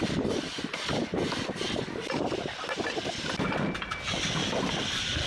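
Terracotta roof tiles clacking and scraping against each other as they are set by hand into mortar, a run of irregular sharp knocks.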